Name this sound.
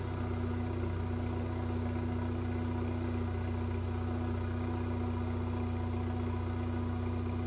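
car engine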